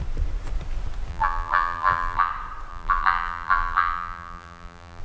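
Hunter's turkey call sounding two short runs of hen yelps, about three notes a second, to draw a gobbler in.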